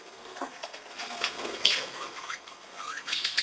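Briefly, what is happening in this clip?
Budgerigar pecking and scraping its beak at a gritty floor, heard as bursts of rapid scratchy clicks.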